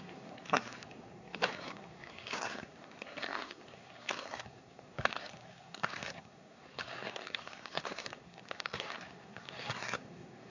Soundscapes > Nature
Pasos Gravilla / Footsteps Gravel
Footsteps on gravel, walking near the beach Mirasol, Chile Recorded with: Tascam DR100 MK-II , Sound Devices 302 Mixer, Sennheiser MKH 416
footsteps, chile, walking